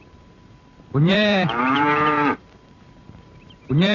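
A cow mooing: a long moo about a second in, with a brief break partway through, then a second, shorter moo at the end.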